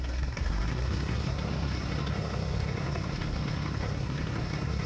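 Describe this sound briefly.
Diesel tractor engine running steadily.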